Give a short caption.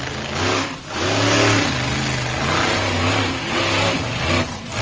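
Monster truck engine revving hard again and again, its pitch rising and falling, with short lulls between revs.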